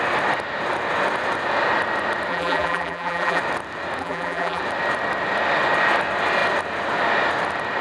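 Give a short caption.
Steady running noise of an Italo ETR 575 (Alstom AGV) high-speed train, heard from inside the passenger cabin while cruising at high speed. A steady high whine runs through it.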